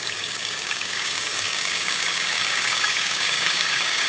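Chicken wings deep-frying in hot oil in a large pot: a steady sizzle with scattered crackles, growing slightly louder.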